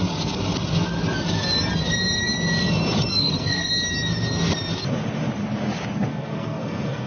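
Industrial twin-shaft shredder running with a steady low hum as its toothed rotors grip blue steel drums, metal squealing and screeching through the middle, and a sharp crack about four and a half seconds in. After that the sound thins to the shredder's drive running.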